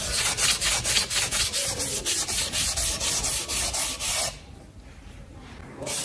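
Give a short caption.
Pine wood being sanded by hand in quick, even back-and-forth strokes.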